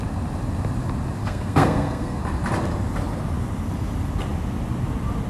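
Steady low background rumble, with a short knock about one and a half seconds in and a fainter one a second later.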